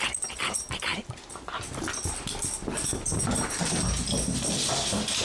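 Sharp clicks and knocks, then from about two seconds in a denser clatter of dogs' claws scrabbling on a hardwood floor as beagles run after a thrown rubber Kong toy.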